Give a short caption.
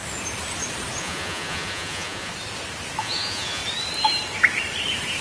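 Steady rain falling.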